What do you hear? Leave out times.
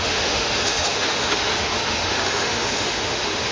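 Steady outdoor background noise picked up by a phone microphone, with a few light clicks.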